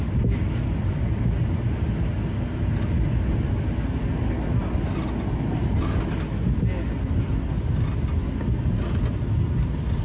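Seibu 20000 series electric train running at speed, heard from inside the front car: a steady low rumble of the wheels on the rails, with a few sharp knocks.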